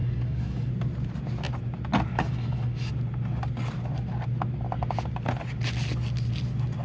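Scattered light clicks, ticks and a scrape of hands handling the plastic and metal back cover of an all-in-one PC as it is pulled up, with a short hissy scrape about five and a half seconds in and two sharp clicks near the end, over a steady low hum.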